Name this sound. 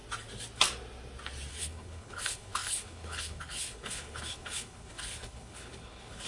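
scratching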